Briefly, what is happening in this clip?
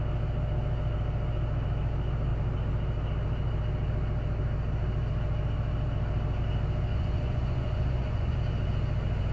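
Tugboat's diesel engine running steadily under tow load, a deep even drone.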